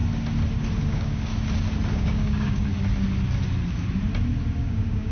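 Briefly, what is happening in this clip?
Alexander Dennis Enviro200 single-deck bus heard from inside the saloon while under way: the diesel engine runs at a fairly steady note over road rumble.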